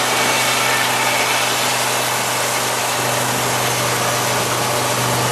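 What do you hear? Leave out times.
Detroit Diesel engine powering a Frick circular sawmill, running steadily with a constant low hum.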